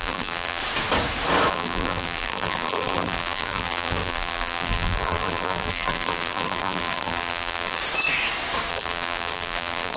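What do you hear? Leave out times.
Irregular clicks, knocks and scrapes of hand work behind a clothes dryer at its metal exhaust vent pipe.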